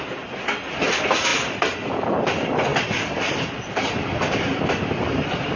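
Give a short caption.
Passenger train coaches rolling along the track, heard from an open window of the moving train: a steady rumble with the wheels clicking irregularly over the rail joints.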